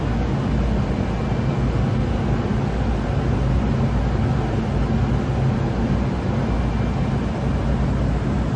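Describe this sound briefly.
Bürkle LFC 1600 roll-to-roll UV roller coating line running: a steady, even machine noise with a low hum underneath, the line feeding film at five linear meters per minute.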